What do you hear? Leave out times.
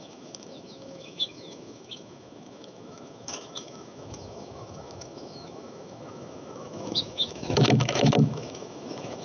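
Small songbirds at a feeder chirping faintly, with several brief louder fluttering flurries, five in all.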